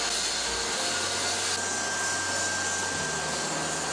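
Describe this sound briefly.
Machinery running with a steady drone.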